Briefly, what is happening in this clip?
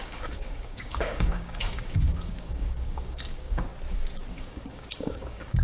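Close-miked chewing of a creamy braised chicken dish, with scattered small clicks and a couple of low thumps.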